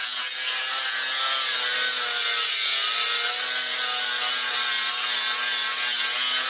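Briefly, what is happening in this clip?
4-inch angle grinder with an abrasive disc on a backing pad grinding a flat steel bar, the motor whine over the hiss of the disc on metal.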